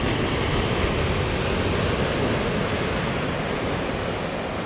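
Ocean surf: waves breaking and washing toward the beach, an even rushing noise that holds steady throughout.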